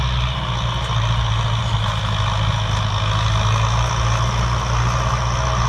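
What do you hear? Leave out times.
Kubota M6040SU tractor's diesel engine running steadily under load while pulling a plough through dry soil.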